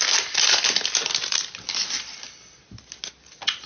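Plastic wrapper of a baseball card pack crinkling and tearing as it is pulled open, then a few light clicks as the cards are handled near the end.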